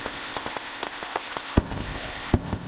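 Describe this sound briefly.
Aerial fireworks display.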